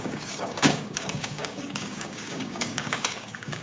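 Paper being folded and creased by hand into a paper plane: a run of crinkles, rustles and small clicks, with a sharper crackle about a second in.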